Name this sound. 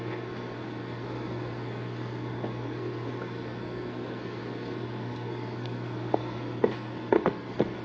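tablet handling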